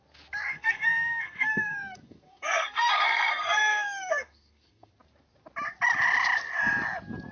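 Roosters crowing: three long crows in turn, each falling in pitch at its end.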